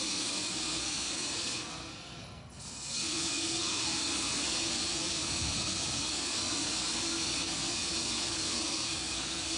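Steady hiss of the Terran 1 rocket venting propellant vapour on the launch pad in the last seconds before ignition, over a low steady hum. The hiss fades briefly about one and a half seconds in, then comes back.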